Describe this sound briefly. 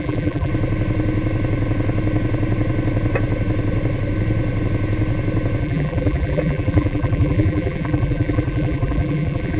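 Off-road vehicle engine idling steadily: an even low hum with no revving.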